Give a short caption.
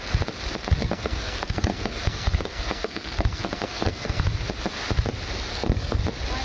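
Aerial fireworks going off in a continuous barrage: many shells bursting at once, with dense crackling and bangs and no pause between them.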